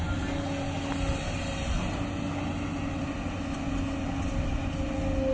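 JCB tracked excavator's diesel engine running steadily under working load while the boom lowers and the bucket digs. It makes a continuous hum whose pitch steps slightly up and down as the machine works.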